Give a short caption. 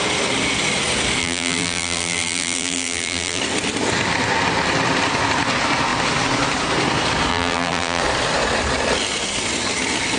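Märklin model train running on the layout's track: a steady, continuous rumble of the wheels and motor.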